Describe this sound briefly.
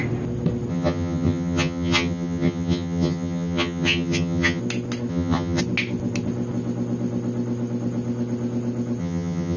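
Plastic LEGO-compatible bricks and mech parts clicking and snapping together as a figure is assembled by hand.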